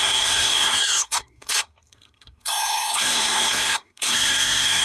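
Cordless drill with a 1/8-inch carbide bit drilling into the spring steel of an oscillating-tool blade, run in bursts of a steady whine. It stops about a second in, gives two quick blips, then runs again for a second or so in the middle and once more from just after the middle on.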